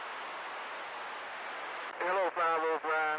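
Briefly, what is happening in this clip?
CB radio receiver on channel 28 between transmissions.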